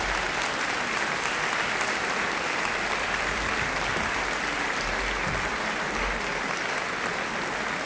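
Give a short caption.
Concert audience applauding steadily at the close of an orchestral performance, a dense, even clapping that does not let up.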